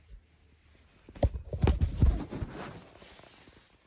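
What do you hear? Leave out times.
Fabric rustling and bumping as a kitten squirms on a duvet close to the microphone.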